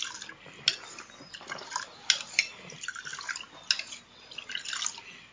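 A spoon stirring and lifting a thick, wet white food mixture in a small metal bowl: irregular wet drips and light clicks of the spoon against the bowl.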